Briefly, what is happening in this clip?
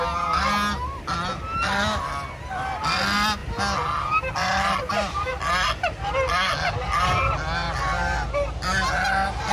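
A flock of birds calling, many loud calls overlapping one another without a break.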